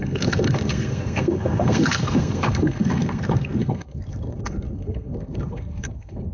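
Wind on the microphone and water lapping at a kayak hull on choppy open water, with irregular knocks and rubs from a fishing rod and spinning reel being handled. It drops suddenly quieter about four seconds in.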